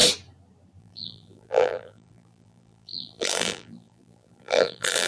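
A person's short, sharp breaths, about five of them, each a brief noisy puff.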